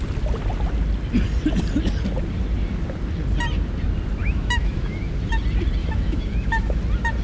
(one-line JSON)
{"title": "Burgess Park, Picton St, London, Greater London, UK - Life by the Burgess Pond", "date": "2013-01-20 13:30:00", "description": "Stereo recording with a Zoom h4n by the Burgess Pond during snowy conditions.", "latitude": "51.49", "longitude": "-0.08", "altitude": "2", "timezone": "Europe/London"}